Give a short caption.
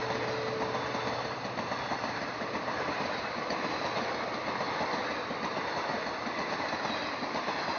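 Passenger train's locomotive horn giving two short blasts.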